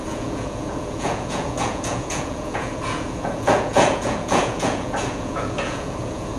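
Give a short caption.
Kitchen knife chopping on a wooden cutting board.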